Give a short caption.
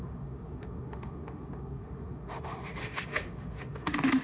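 Hands pressing down on and gripping a cardboard cornstarch box to pack the starch inside: scratchy rubbing and crinkling of cardboard.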